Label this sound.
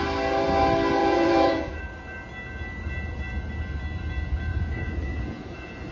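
train horn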